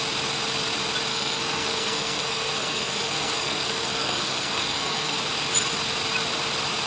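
Steady machine hum with a constant low tone and a faint high whine, and one light click about five and a half seconds in.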